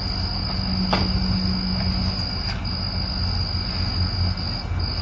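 Crickets trilling steadily, one unbroken high-pitched tone, over a low hum, with a single light click about a second in.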